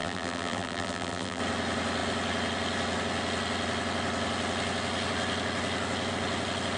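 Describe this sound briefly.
Diesel pickup truck engine idling steadily while hooked to the pulling sled, not yet pulling.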